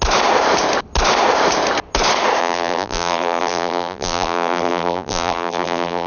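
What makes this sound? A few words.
pistol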